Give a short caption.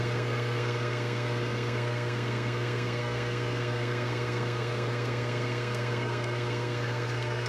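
Metal lathe switched on and running steadily with a strong low hum and a few steady higher tones, while a tool bit cuts into a small metal bar. The motor stops just after this.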